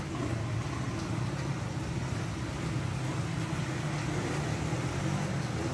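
Vehicle engine running as traffic drives through a flooded street, with water washing around the tyres over a steady background noise.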